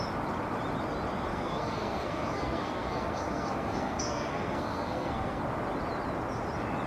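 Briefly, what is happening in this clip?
Eastern spot-billed ducks quacking now and then over a steady background hiss.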